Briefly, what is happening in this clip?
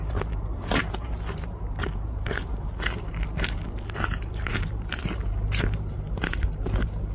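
Footsteps crunching and crackling on a forest trail strewn with dry leaves and twigs, at a steady walking pace, over a low rumble of camera handling.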